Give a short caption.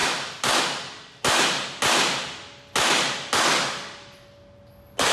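Handgun fired through a practical-shooting stage: about two dozen sharp shots in quick strings.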